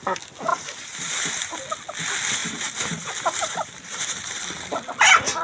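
Chickens clucking softly in short, scattered notes while they peck at the ground, with one louder call near the end.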